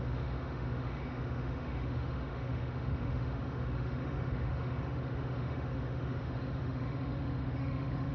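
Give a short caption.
Metra diesel locomotive running with a steady low engine hum.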